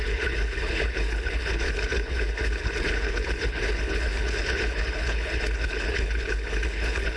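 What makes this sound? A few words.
race car engine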